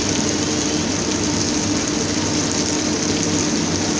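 Onions and tomatoes frying in oil in a pan, a steady even sizzle, with a faint steady hum underneath.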